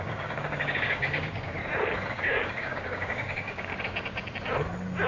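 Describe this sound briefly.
Frogs croaking in short, rapidly pulsed calls, several times, over a faint steady low hum.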